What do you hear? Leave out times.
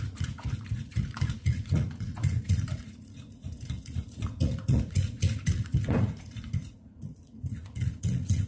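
A metal fork whisking beaten eggs and grated parmesan in a glass bowl for a carbonara sauce.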